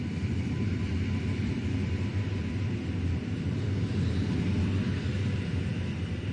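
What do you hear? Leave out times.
Two coupled EN57AKM electric multiple units running past along a station platform.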